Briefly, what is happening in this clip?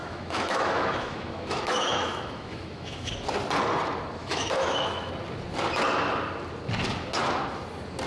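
Squash rally.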